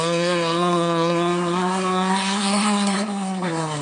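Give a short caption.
Rally car engine on a gravel stage at full throttle, its pitch climbing and dropping again and again as it shifts gears and lifts off for corners, with gravel spraying from the tyres.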